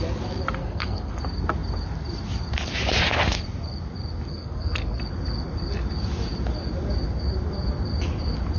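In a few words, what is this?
cricket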